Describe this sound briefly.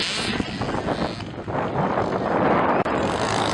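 Small two-stroke engine of a 50–65 cc youth motocross bike running hard as it races around the dirt track, a loud continuous engine noise.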